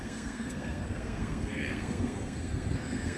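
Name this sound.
model airplane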